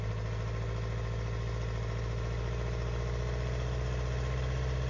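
2012 Mitsubishi Triton's 2.5-litre four-cylinder common-rail DI-D turbo diesel running at idle, its engine speed and loudness creeping slowly upward.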